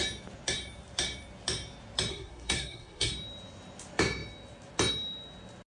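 Blacksmith's hand hammer striking red-hot iron on an anvil, about two blows a second, each with a bright metallic ring. After a short pause about three and a half seconds in come two more blows, then the sound cuts off suddenly.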